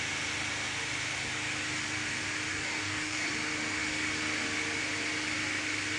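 A running motor's steady hum and hiss, holding several constant tones.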